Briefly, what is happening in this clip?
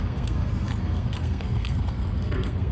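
A person chewing mouthfuls of St. Louis-style cracker-thin-crust pizza close to the microphone: many small, irregular clicks over a steady low rumble.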